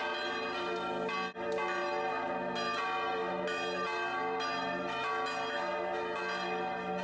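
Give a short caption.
Church bells pealing continuously, struck in quick succession, so that many ringing tones overlap without a break.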